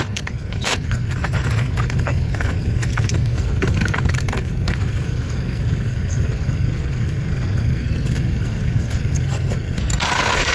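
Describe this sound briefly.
Electric cement mixer running with a steady low hum while wet concrete is scraped and worked into a wooden form.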